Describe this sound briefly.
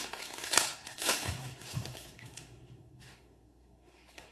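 A foil Pokémon Paradox Rift booster pack wrapper crinkling as it is handled and torn open.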